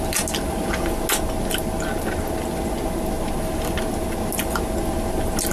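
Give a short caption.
Close-miked mukbang eating: chewing and sharp wet smacks and clicks of the mouth on sticky, tendon-rich beef stew (balbakwa) eaten by hand. A faint steady hum runs underneath.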